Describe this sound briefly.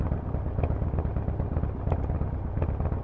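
Harley-Davidson Forty-Eight's air-cooled 1200 cc V-twin running steadily through Vance & Hines exhaust pipes, a deep, even exhaust note.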